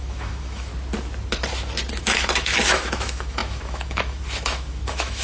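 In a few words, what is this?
paper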